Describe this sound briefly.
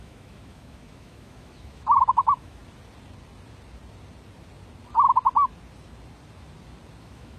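Zebra dove (merbuk) cooing.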